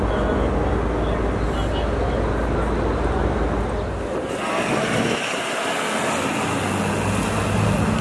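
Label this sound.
traffic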